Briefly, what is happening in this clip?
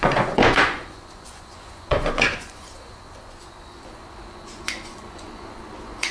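Small metal hand cutting tools (cutters and scissors) clicking and clattering against a wooden table as they are handled.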